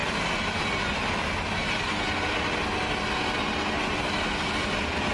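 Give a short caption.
Loaded freight flatcars of a CSX train rolling past at about 50 mph: a steady rumble of steel wheels on rail.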